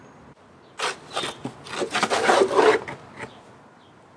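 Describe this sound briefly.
Repeated scraping and rubbing strokes as thick pond-mud slurry is scraped out of a plastic flowerpot into another pot. They come in three spells after a quiet start.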